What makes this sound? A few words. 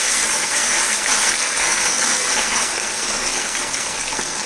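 frying oil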